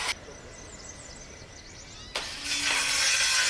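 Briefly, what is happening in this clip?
A power tool cutting wood, running in several long stretches that stop abruptly, with short quieter breaks between.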